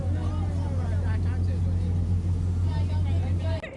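Motorboat engine running steadily underway, a loud low drone mixed with the rush of wind and water, with voices faintly over it; it cuts off suddenly near the end.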